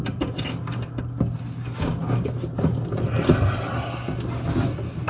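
Scattered small clicks and rattles of insulated wires and spade connectors being handled and pushed onto the terminals of an electric heat sequencer, over a steady low hum.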